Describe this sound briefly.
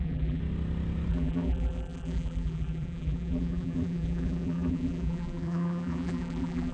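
Side-by-side UTV engine revving under throttle.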